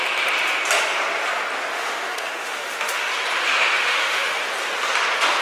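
Crowd noise and cheering echoing in an ice hockey arena, swelling and easing, with a few sharp knocks of sticks or puck on boards.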